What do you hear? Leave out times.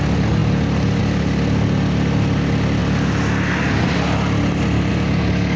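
Motorcycle engine running steadily at cruising speed, heard from the back seat, with road and wind noise.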